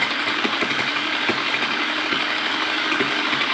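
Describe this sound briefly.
Electric sewing machine running at a steady speed, stitching a seam to close the stuffed piece.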